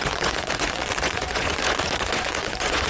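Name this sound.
rain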